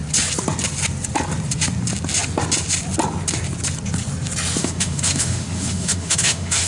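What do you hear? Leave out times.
Tennis drill.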